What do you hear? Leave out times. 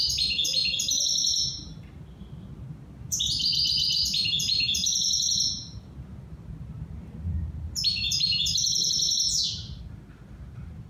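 A nine-month-old caged goldfinch singing in repeated phrases of fast, high twittering.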